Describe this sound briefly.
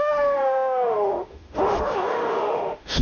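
A kitten meowing in four long, drawn-out calls.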